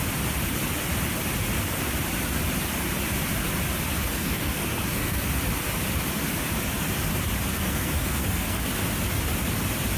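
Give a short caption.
Water pouring over a concrete dam's spillway gates and crashing into the river below: a loud, steady rush.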